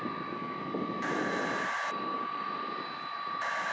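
Taxiing aircraft at low power: a steady turbine whine over a rushing jet noise. It comes from the turbofans of an Airbus A300B4 freighter, with a twin turboprop taxiing close by.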